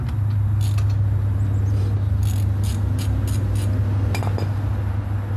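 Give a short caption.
Loosened lug nuts being unscrewed from the wheel studs with a lug wrench and by hand, with scattered light metallic clinks and jingles as the nuts and wrench knock together. A steady low hum runs underneath.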